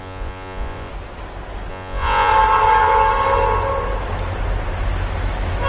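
Nathan P5 five-chime air horn on an approaching SD40-2 diesel locomotive sounding a long blast that starts about two seconds in, then a second blast starting near the end. A steady low rumble runs underneath.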